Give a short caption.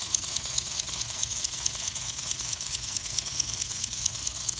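Miniature V4 steam engine running, its exhaust chuffing in a rapid, even rhythm.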